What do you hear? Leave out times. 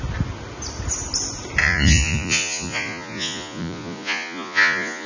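Young macaque monkeys giving short, high-pitched squeaks and chirps, a dozen or so scattered through.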